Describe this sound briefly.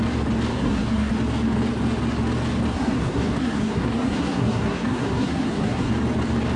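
Plymouth 440 big-block V8 in a 1970 Cuda drag car idling steadily and loudly, on its first run since being rebuilt after breaking a connecting rod.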